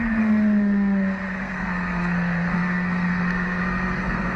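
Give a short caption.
Racing motorcycle's engine heard from onboard at track speed, its note rising and falling with the throttle over the whole stretch, with a few brief sharp dips in pitch.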